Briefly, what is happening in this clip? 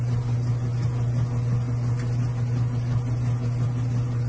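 Washing machine running: a steady low hum with an even whir over it that does not change, and a few faint clicks now and then.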